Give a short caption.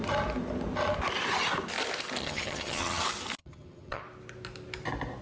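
Handheld can opener cutting around the rim of a large tin of crushed tomatoes.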